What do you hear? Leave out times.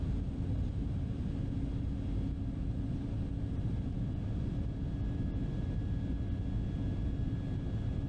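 Steady in-flight cabin noise of a Boeing 737-800: a low, even roar of the CFM56 engines and rushing air, with a faint steady high whine over it.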